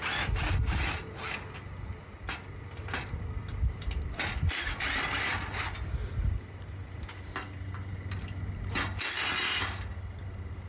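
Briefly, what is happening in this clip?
Cordless drill working screws out of the rails of an aluminum fence panel to free a picket. It runs in three short bursts, each starting with a sharp click.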